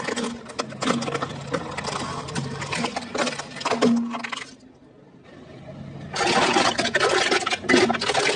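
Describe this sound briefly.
A car tyre rolling slowly over a run of objects and crushing them, including plastic toys, aluminium drink cans and snack packets.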